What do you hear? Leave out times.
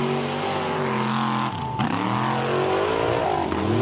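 Modified mud-bog trucks' engines revving hard as they churn through deep mud, the pitch climbing and falling again and again as the throttle is worked.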